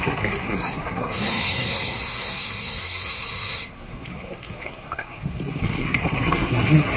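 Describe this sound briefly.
Scuba diver breathing through a regulator underwater.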